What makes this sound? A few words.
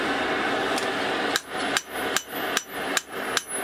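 hammer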